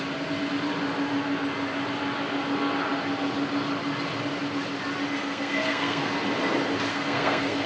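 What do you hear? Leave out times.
Boeing 737-700's CFM56-7B turbofan engines at takeoff thrust as the airliner accelerates down the runway.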